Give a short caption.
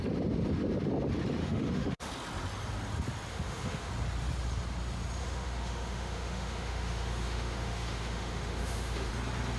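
Diesel dump truck engines running steadily while the trucks tip soil, with a low, even hum.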